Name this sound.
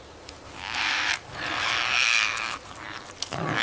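parrot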